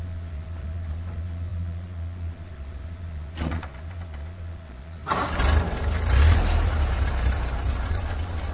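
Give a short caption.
1929 Ford Model A's four-cylinder flathead engine being started.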